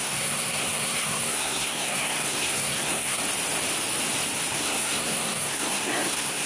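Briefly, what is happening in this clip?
Heavy rain pouring steadily, an even hiss of rain on roofs and wet ground.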